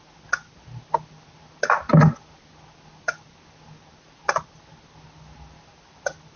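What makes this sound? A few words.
clicks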